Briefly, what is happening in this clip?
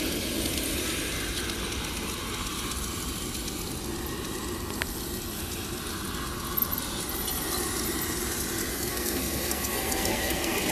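Garden-scale model train running on outdoor track: the running noise of wheels on the rails fades as the train goes away.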